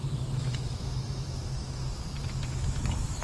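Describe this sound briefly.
Aerosol spray paint can hissing in long, steady spurts as black paint is sprayed onto a concrete wall.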